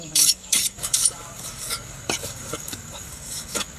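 Dishes or utensils being handled: a quick run of sharp clinks and knocks in the first second and a half, then a few fainter, more spaced-out knocks.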